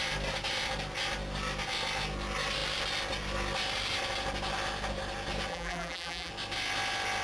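Microwave oven running with something inside arcing and burning: a rough, crackling rasp of sparking that surges and fades, over the oven's steady low hum.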